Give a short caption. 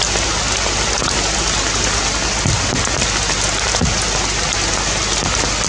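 Forest ambience: a steady high-pitched hiss with many sharp ticks scattered at irregular intervals, like drops pattering on leaves.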